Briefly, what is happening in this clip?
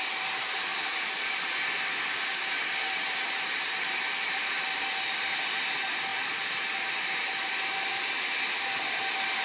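Rolls-Royce RB211-524GT turbofan on a Boeing 747-400 running at high power in a ground engine run for an air-flow test. The sound is a loud, steady rushing noise with a high, steady whine over it.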